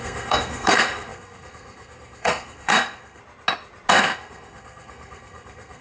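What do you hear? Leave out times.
Hammer striking the 6.0 Powerstroke's oil cooler in its metal housing to knock it free of the O-rings that hold it in tight.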